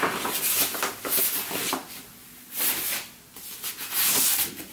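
Large sheets of Somerset printmaking paper rustling and sliding as prints in a stack are lifted and turned over, in several short rustles.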